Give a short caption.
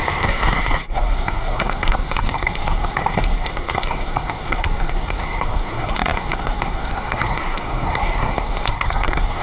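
Steady rolling and wind noise of a Mongoose mountain bike being ridden on paved city streets, heard through a GoPro, with many small rattles and clicks from the bike.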